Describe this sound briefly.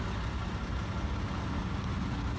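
Road traffic.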